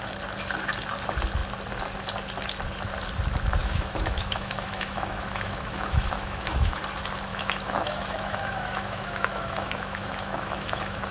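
Marinated taro root pieces deep-frying in groundnut oil in a steel pot: a steady bubbling sizzle with fine crackles.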